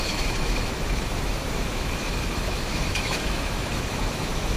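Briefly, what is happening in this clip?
River water rushing and splashing along a canoe's hull as it moves downstream, a steady noisy wash with a low rumble underneath.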